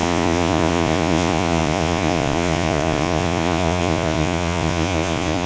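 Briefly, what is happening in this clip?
Electrolux EFLS517SIW front-load washer turning its drum through a wet load.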